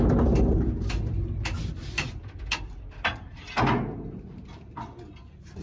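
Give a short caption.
Irregular knocks and clatter on a truck's wooden plank deck, with footsteps on the planks.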